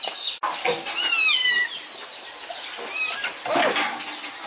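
A small kitten mewing a few times in short, wavering calls, with a sharp click about half a second in and a louder knock about three and a half seconds in.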